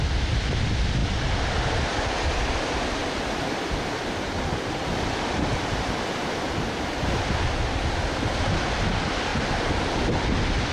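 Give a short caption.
Steady rush of water pouring over a low concrete weir into the pool below.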